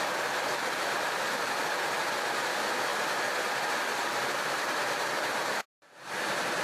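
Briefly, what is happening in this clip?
Steady, loud rushing noise of heavy rain and fast-flowing muddy water.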